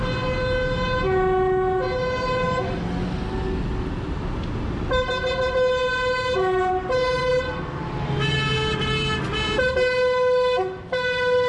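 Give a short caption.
Tractor horns tooting in runs of short notes at several pitches as a line of tractors drives past, over the steady running of their diesel engines.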